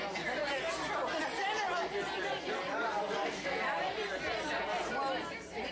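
Loud crowd chatter: many people talking over one another, with no band playing.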